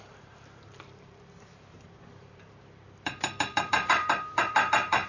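A metal utensil clinking rapidly against a ceramic plate, starting about three seconds in: a quick run of about five sharp clinks a second, with the plate ringing under them.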